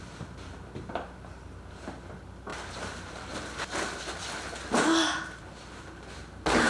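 Handling noise of fabric insulated shopping bags and footsteps on a wood floor as they are carried in and lifted onto a kitchen counter, with two short, loud vocal sounds from the person carrying them, about four and a half seconds in and near the end.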